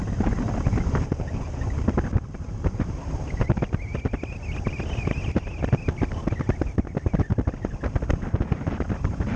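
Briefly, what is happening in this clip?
Riding motorcycle at speed: wind buffeting the helmet or body-mounted microphone over a low engine and road rumble.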